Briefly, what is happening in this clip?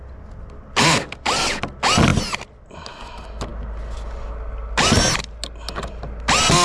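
Cordless drill-driver driving long screws into a wooden batten in many short trigger bursts, the motor spinning up and stopping each time as the screw is fed in.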